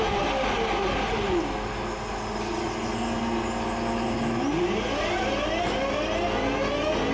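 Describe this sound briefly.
A Class 323 electric multiple unit running through the station. Its traction motors whine in several gliding tones over wheel-on-rail rumble.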